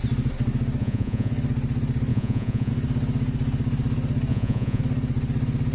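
KTM Duke 390's single-cylinder engine idling steadily with an even, rapid pulse. It is running with the radiator cap off after a coolant refill so that trapped air bubbles purge from the cooling system.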